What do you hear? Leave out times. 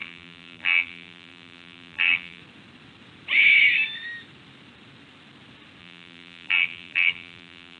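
A wild bird calling repeatedly.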